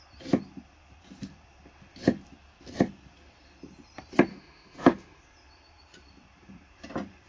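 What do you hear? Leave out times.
Kitchen knife chopping asparagus on a wooden chopping board: irregular sharp knocks, single and in quick clusters, with short pauses between.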